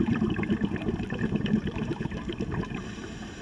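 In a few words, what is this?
scuba regulator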